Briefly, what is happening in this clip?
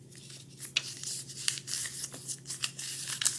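Paper lottery tickets being handled on a stone countertop.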